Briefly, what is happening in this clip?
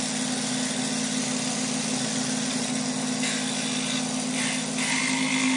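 Electric scroll saw running, its reciprocating blade cutting a block of mulberry wood with a steady hum and a rasping cut. The cutting noise drops briefly a few times as the work is eased off the blade and turned.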